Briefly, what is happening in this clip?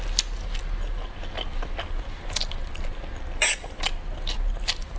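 Close-miked eating: scattered wet mouth clicks and chewing.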